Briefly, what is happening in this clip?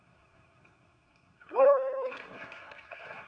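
Dog splashing and pouncing in shallow water while trying to catch fish.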